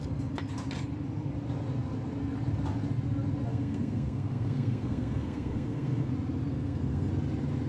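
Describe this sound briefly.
Steady low rumble of a running engine, with a few faint clicks.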